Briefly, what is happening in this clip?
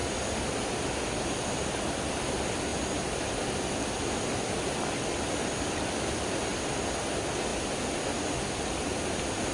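Shallow stream flowing steadily over sand and stones, giving an even, unbroken noise of running water.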